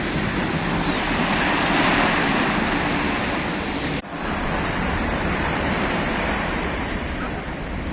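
Sea surf washing onto a stony shore, a steady hiss of water with wind on the microphone. The sound drops out briefly about halfway through, then the sea and wind noise carries on.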